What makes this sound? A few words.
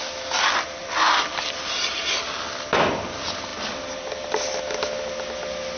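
scraping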